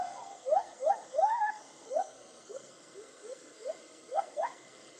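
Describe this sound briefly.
Gibbon calling: one long, slightly falling hoot.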